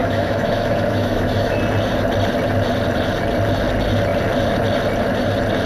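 Drummond lathe running with a brass bar in the chuck. Its drive gives a steady hum with a light, regular beat about two or three times a second.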